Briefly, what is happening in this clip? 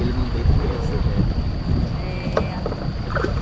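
Water lapping and splashing against a bamboo raft drifting down a river, with wind rumbling on the microphone. A thin steady high tone runs underneath.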